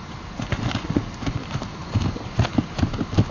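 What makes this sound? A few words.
horse hooves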